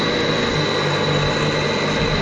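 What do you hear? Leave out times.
Electric motors of a trailer-mounted winch and the trailer's hydraulic tilt pump running steadily under load, with a high whine over a low hum, pulling the tilt deck down.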